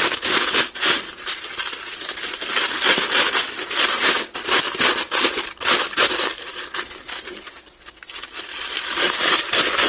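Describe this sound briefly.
Thin tissue paper rustling and crinkling in irregular bursts as its folded layers are pulled apart and fluffed into a pom pom.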